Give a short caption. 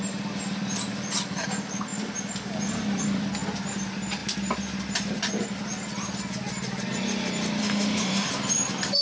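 Knife scraping the scales off a panna fish on a wet wooden chopping block: a run of short, uneven scrapes and knocks over a steady low hum.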